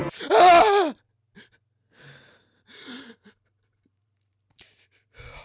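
A man jolting awake from a nightmare cries out loudly for under a second, the pitch wavering and falling, then breathes hard in several short, shaky breaths.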